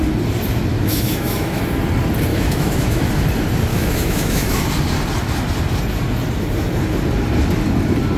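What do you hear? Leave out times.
A freight train of autorack cars rolling past close by, with a steady, loud rumble of wheels on rail and clickety-clack over the joints.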